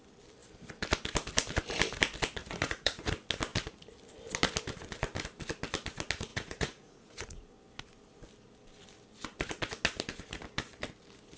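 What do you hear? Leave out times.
Tarot cards being shuffled and handled: scattered flicks and slaps of cards, with two longer stretches of quick shuffling.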